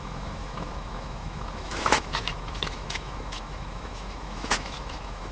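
Short clicks and scrapes of a plastic spoon against a plastic bowl as fish is eaten, a scatter of them starting about one and a half seconds in, over steady background noise.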